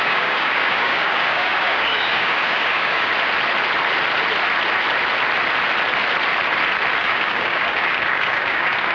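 Studio audience applauding steadily for several seconds, dying away near the end.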